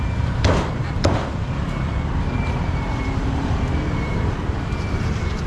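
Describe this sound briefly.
Steady low rumble of street traffic.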